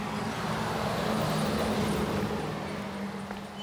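A motor vehicle passing by: a steady engine hum with road noise that swells to a peak about halfway through and then fades.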